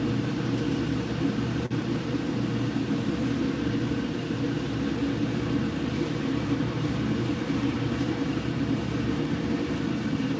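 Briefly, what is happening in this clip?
Steady mechanical hum with a low drone, like a motor or fan running without change.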